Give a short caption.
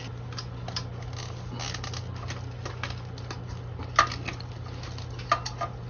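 Scattered clicks and light clinks of small metal and plastic parts being handled as the speed-controller board and its wiring are worked loose from a Triton router's plastic housing.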